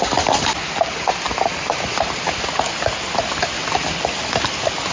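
Ridden horses' hooves clip-clopping on a wet, stony track: a steady run of knocks, about three or four hoofbeats a second.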